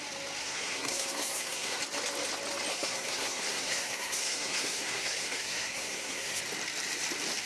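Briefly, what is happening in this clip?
Bulldozer at work: its diesel engine runs steadily under a dense, rapid metallic clatter from the steel tracks.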